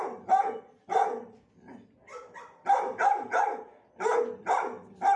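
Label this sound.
dog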